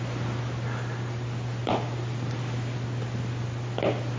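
Two short sharp taps about two seconds apart: Apple Pencil tips striking iPad glass screens as strokes begin, over a faint steady low hum.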